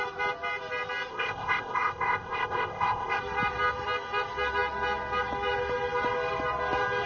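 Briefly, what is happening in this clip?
Many car horns sounding at once and held long and steady, with a crowd cheering and shouting over them.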